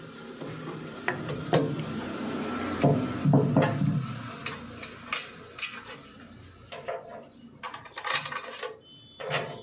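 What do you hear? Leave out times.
Scattered clicks, knocks and light clatter of tools and metal parts being handled during work on a generator's controller panel.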